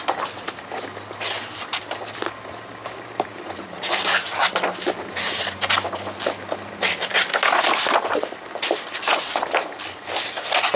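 Paper pages of a paperback workbook turned by hand one after another: repeated bursts of paper rustling with light crackles, several page turns in a row.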